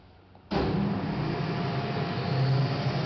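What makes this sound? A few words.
meat cutter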